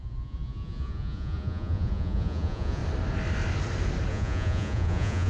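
Jet engine sound swelling up over about two seconds, a faint rising whine at first, then a steady rumble and rush, fitting a torpedo-launch joke.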